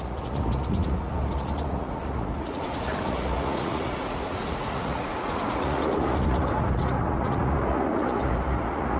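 Boeing 787-9's GE GEnx-1B turbofans at takeoff climb power: a steady, deep jet rumble with a faint whine over it, swelling louder about five and a half seconds in as the airliner comes closer.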